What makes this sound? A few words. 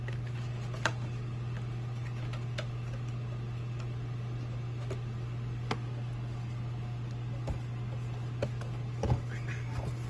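card packs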